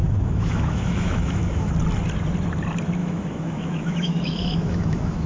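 Small waves washing over a pebbly lake shore, with wind rumbling on the microphone and a steady low drone underneath.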